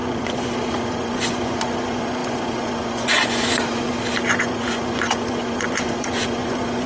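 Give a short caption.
Scattered small metallic clicks and taps as bolts are turned by hand into a BMW straight-six's water pump pulley.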